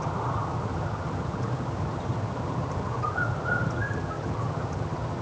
France, Ille, repellents / répulsifs - Repellents / Répulsifs
A private house surrounded by 3 cats and dogs repellents. 1 in the foreground.
Ille-sur-Têt, France, 2 November 2009